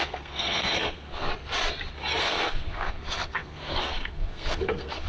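Steel trailer axle dragged and slid over dry dirt and grass: irregular scraping strokes with a few sharp knocks.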